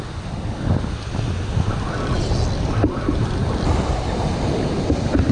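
Wind buffeting the microphone over the steady wash of surf on a beach, with a few small knocks partway through and near the end.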